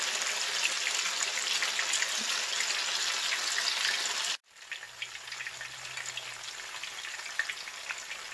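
Funnel-cake batter deep-frying in hot oil at about 350°F, a steady dense sizzle full of small crackles. It cuts off abruptly a little over three and a half seconds in, then carries on quieter.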